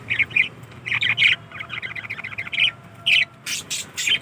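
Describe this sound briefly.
Small cage birds, zebra finches and budgerigars, chirping.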